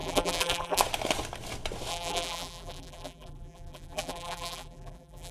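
A quarter-cup measuring cup scooping dry black rice out of a crinkling plastic rice pouch, a dense rustling and crackling that dies down near the end as the scoop is levelled off.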